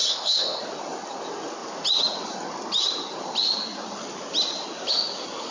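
Male bull-headed shrike giving seven short, sharp calls in loose pairs, each dropping quickly in pitch, over a steady low background hum.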